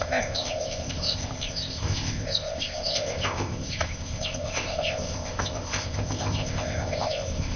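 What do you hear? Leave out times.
Chickens clucking in the background.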